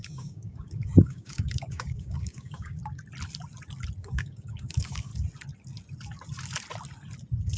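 Small waves lapping and splashing against the hull of a small outrigger boat, with irregular drips and trickles over a low rumble. A single sharp knock comes about a second in.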